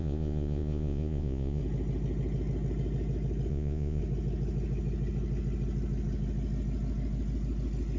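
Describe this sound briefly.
A 2021 Ford Mustang running on E85, idling steadily through its quad-tip exhaust while it warms up after a cold start.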